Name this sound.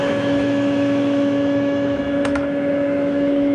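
shop vac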